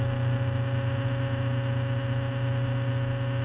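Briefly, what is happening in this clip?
Heavy tracked stump-destroyer machine of over 400 hp running steadily under load, its engine and drive making a constant hum.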